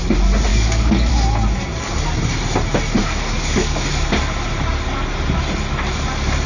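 Alexander Dennis Enviro500 MMC double-decker bus heard from inside, its engine and drivetrain running with a low hum as it slows to a stop behind another bus. The deepest rumble drops off about one and a half seconds in, and scattered knocks and rattles from the bodywork come through.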